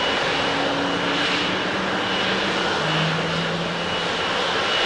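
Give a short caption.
Japan Airlines Boeing 777-200ER's twin jet engines running at taxi power: a steady hiss and rumble with a thin high whine, growing slowly louder as the airliner taxis closer.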